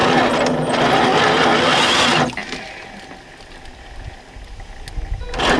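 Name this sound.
RC truck motor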